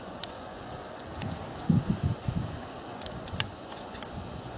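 A small bird's rapid, high chittering trill of about ten notes a second, breaking into a few slower separate chips about three seconds in, over low thumps that are loudest about two seconds in.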